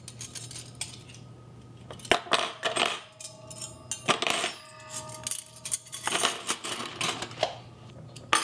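Metal forks clinking against each other as a handful is sorted and laid into a cutlery drawer organizer, with many sharp clinks and a short ringing of metal midway.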